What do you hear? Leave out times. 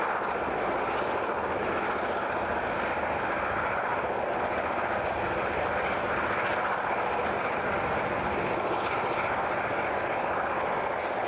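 A steady engine drone with a noisy hiss over it, unchanging in level throughout.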